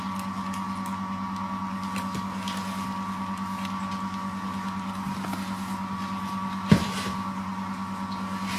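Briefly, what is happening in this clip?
Steady low electrical hum.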